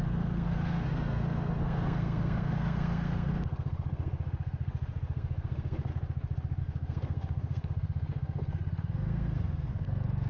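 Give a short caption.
A vehicle engine running steadily.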